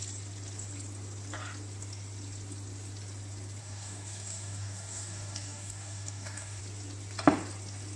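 Potato blini batter sizzling steadily in hot butter in a frying pan, over a steady low hum. A faint tap a little over a second in, and a sharp clink of the metal spoon against the steel saucepan of batter near the end.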